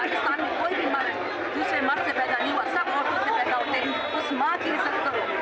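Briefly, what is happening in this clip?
A woman talking amid the chatter of a tightly packed crowd, with several voices overlapping throughout.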